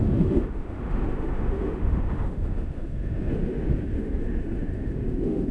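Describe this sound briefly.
Wind buffeting the microphone of a camera flying with a tandem paraglider in flight.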